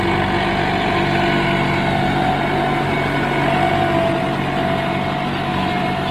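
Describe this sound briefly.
Mahindra 475 DI tractor's diesel engine running steadily under load as it pulls a disc harrow, growing louder as the tractor comes closer.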